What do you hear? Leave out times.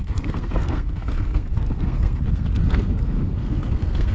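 Mountain bike descending a loose, dusty trail at race pace: constant wind rush on the mic over tyres skidding and crunching on dirt, with the frame and parts rattling and knocking over ruts and rocks. In the later half there are several brief high chirps.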